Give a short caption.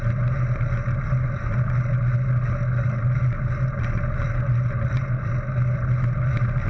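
Mountain bike rolling steadily along a gravel track, heard through a GoPro HERO 3: a constant low rumble of tyres and riding noise.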